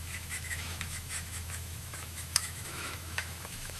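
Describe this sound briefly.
Pencil drawing on a paper card: faint scratching strokes in short runs.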